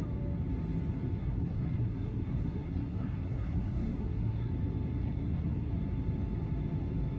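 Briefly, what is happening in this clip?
Jet airliner cabin noise while taxiing: a steady engine rumble with a steady whine running through it, heard from a window seat over the wing.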